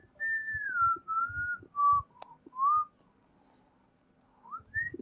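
A person whistling a short tune: a run of clear notes drifting downward in pitch, a pause, then a few rising notes near the end.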